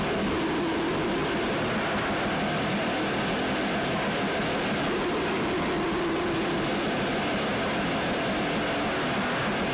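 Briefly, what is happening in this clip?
Raw, lo-fi bestial black metal/noise recording: a loud, unbroken wall of distorted noise with no clear beats or vocals.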